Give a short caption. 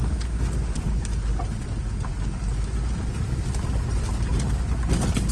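Inside an Audi sedan driving slowly over a rough gravel road: a steady low rumble of tyres and suspension, with frequent small clicks and knocks from stones under the wheels.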